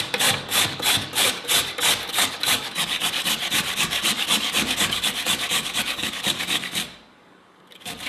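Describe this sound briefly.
Vegetable being grated by hand on a grater.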